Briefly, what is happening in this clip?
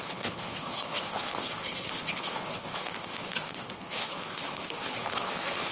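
Capercaillie cock displaying: a string of dry, irregular clicks.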